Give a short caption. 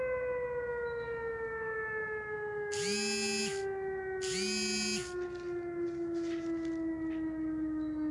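Outdoor warning siren winding down, its single steady tone sliding slowly and evenly lower in pitch.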